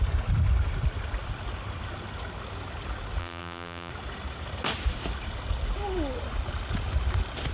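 Steady hiss of running stream water, with a sharp click about four and a half seconds in and a short falling call about a second later.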